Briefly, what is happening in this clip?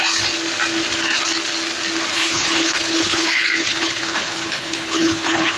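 Fish and spring onions sizzling in hot oil in a wok, with scattered scrapes and taps as a slotted plastic spatula moves them around the pan. A steady low hum runs underneath.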